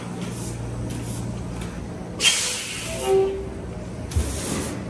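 A San Francisco Muni trolleybus on the 45 Union-Stockton line, its steady low hum broken by two hisses of air, one about two and a half seconds in and one near the end, and a low thump a little after four seconds.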